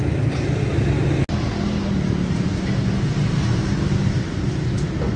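Steady low mechanical rumble, like a running motor, that briefly cuts out about one and a half seconds in.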